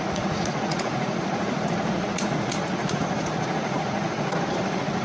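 Light handling clicks and taps over a steady background hum: a multimeter's test probes and a 9-volt battery being set down on a wooden table, then the meter's plastic rotary selector dial being turned, about half a dozen short clicks in all.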